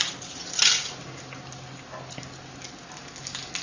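Foil wrapper of a chocolate egg crinkling as it is peeled off by hand, with a couple of crackly rustles in the first second, then fainter rustling.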